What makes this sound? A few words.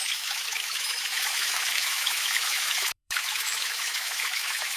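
stream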